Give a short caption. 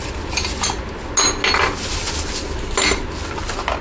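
Metal parts of a sewing-machine knee-lifter set clinking and knocking as they are unwrapped and handled, with a few sharp knocks.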